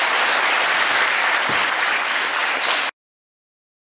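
Audience applauding steadily, then cutting off abruptly about three seconds in.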